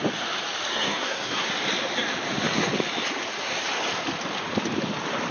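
Wind blowing across the microphone over choppy open water, a steady rushing noise with a few gusty buffets.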